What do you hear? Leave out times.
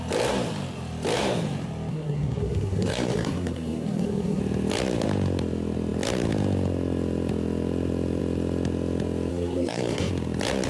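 Tuned Honda ML's single-cylinder four-stroke engine, built up with a 79 mm piston, idling and revved in quick throttle blips, about two dozen times.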